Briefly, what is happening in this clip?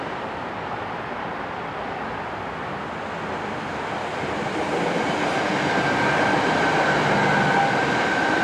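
NJ Transit Arrow III electric multiple-unit train running past at speed, a steady rush of wheels on the rails.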